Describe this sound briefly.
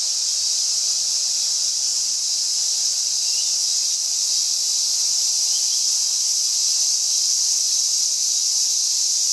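Steady high-pitched drone of a summer insect chorus.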